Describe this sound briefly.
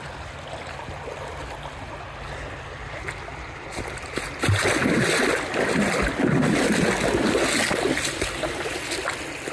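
Shallow creek water splashing.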